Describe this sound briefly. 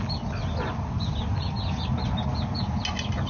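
Shrimp broth boiling hard in a wide wok over a wood fire, with a steady low rumble and dense bubbling crackle.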